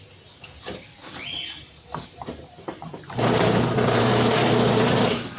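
Homemade drill built from a small washing-machine motor with a welded-on drill chuck, switched on and running for about two seconds with a steady hum, then cut off. Light handling knocks and clicks come before it.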